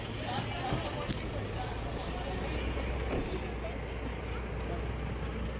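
Getting into an SUV: the door opening and people climbing in, with one sharp knock about three seconds in, like a door shutting, over a steady low hum.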